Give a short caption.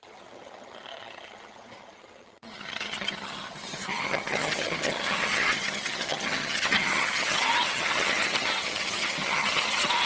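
Duck eggs frying in oil in a large wok: sizzling and crackling.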